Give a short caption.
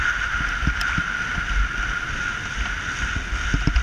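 Snowboard sliding and carving over snow: a continuous hiss and scrape with a low, gusty rumble of wind on the microphone. It grows louder as the ride goes on.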